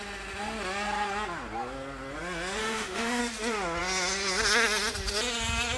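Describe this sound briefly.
Small two-stroke engine of a vintage moped revving under load, growing louder as it approaches. Its pitch rises and dips several times.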